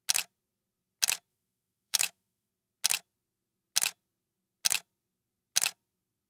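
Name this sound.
camera shutter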